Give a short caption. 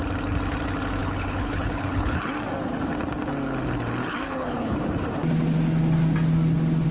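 A C8 Corvette's V8 engine idling steadily as the car backs slowly down a car-transporter ramp.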